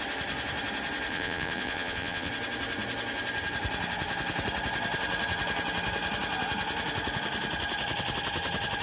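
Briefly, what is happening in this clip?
Electric soybean cracking and dehulling machine running steadily: a constant motor whine under a dense rattle of soybeans being split and their hulls separated.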